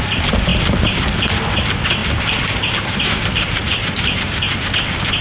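Guinea pig chewing fresh grass, with sharp little crunching clicks now and then. A rapid, even chirping of about four a second goes on behind it.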